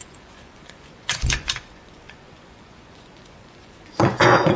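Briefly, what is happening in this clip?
Small metal parts being pried and scraped with a blade, a quick run of sharp clicks and taps.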